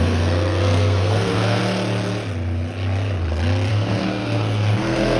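Monster truck engine revving loudly, its pitch climbing and dropping again and again as the truck is driven hard on the dirt course.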